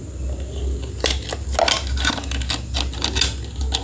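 Several sharp clicks and taps from an aluminium drink can with a plastic bottle neck fitted to it being handled and turned over. A steady low hum runs underneath.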